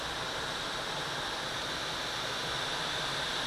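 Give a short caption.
Steady rush of airflow over the canopy of a Twin Astir glider in flight, heard inside the cockpit.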